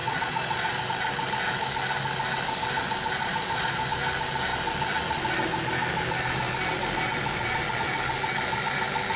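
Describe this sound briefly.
Corded valve-lapping tool running steadily, spinning a valve back and forth against its seat in a Yamaha Aerox cylinder head to clean off carbon deposits: a continuous, rapid ratcheting chatter.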